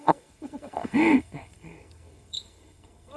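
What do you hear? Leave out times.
A person's voice.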